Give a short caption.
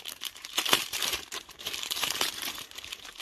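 Plastic garment packaging bag crinkling and crackling irregularly as it is handled and pulled open to get the dress out.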